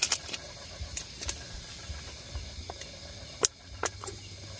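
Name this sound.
plastic packet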